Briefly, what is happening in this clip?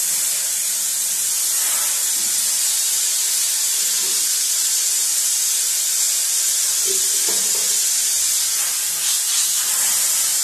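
Water from a hand-held sink sprayer hissing steadily onto a print in a stainless-steel sink, as the print is rinsed out.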